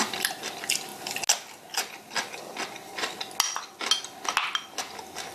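Eating at the table: chopsticks and a spoon clicking against ceramic bowls and plates, several short clicks a second, with chewing.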